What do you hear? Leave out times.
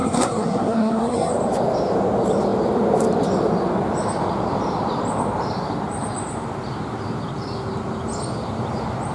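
Outdoor street ambience.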